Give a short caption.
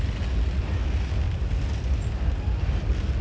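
A train rolling steadily past: a loud, unbroken low rumble with a hiss of wheel and rail noise above it.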